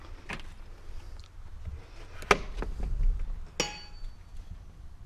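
Clicks and metallic clinks of a door's lock, keys and latch as the door is unlocked and swung open, with a short metallic ring about three and a half seconds in, over a low rumble.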